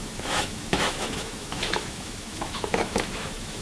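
Paintbrush stroking paint onto a canvas: a few short, irregularly spaced strokes over a steady background hiss.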